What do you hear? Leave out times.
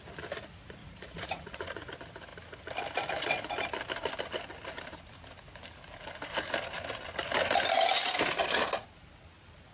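Irregular clicking and rustling of objects being handled.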